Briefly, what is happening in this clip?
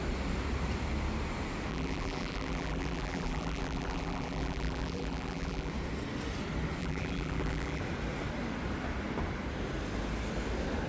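Steady running noise of a moving vehicle, with a deep rumble underneath.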